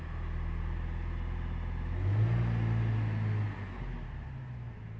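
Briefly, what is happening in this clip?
2004 Chevrolet Colorado's 3.5-litre inline-five engine, heard from the cab, catching and idling.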